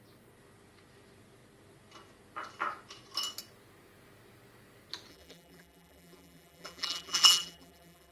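Hard plastic clicks and clatter as the stick-lids of a plastic ice-pop mould are pressed into place: a cluster of sharp clicks about three seconds in, a single click a little past five seconds, and a louder cluster near the end.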